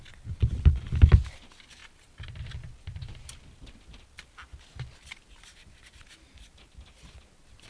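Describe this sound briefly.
Handling noise from a Yoshimura RS-9T motorcycle muffler being turned in the hands and set on a wooden table, with irregular dull knocks and rustling.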